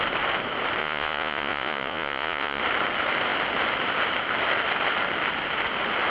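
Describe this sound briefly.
Wind rushing over an action camera's microphone on a moving bicycle, with road noise from the tyres.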